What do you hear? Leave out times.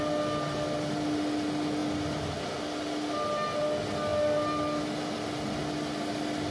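CNC wood router carving a relief pattern into a wooden panel: a steady mechanical hum and cutting noise.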